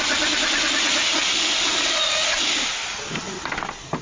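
Electric plunge router running and cutting into a wooden board: a loud, steady whine with a hiss. It starts abruptly, then dies down over the last second or so.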